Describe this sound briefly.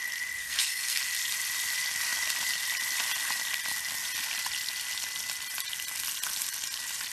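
Small fish frying in hot oil in a metal frying pan over a wood fire.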